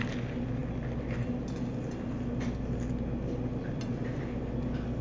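A person chewing a bite of a toasted peanut butter and bacon sandwich: scattered faint crunches and mouth clicks over a steady low hum.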